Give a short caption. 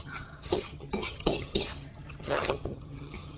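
Close-up eating sounds of noodles.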